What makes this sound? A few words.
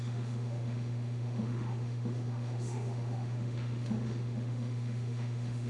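hum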